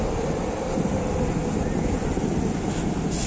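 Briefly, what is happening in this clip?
Large coach bus driving through the intersection close by, its engine and tyres heard as a steady heavy-vehicle noise over city traffic.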